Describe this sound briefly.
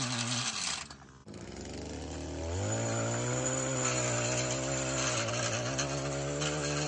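Gas-powered stick blade edger running at full throttle, its blade cutting the turf along a concrete sidewalk edge.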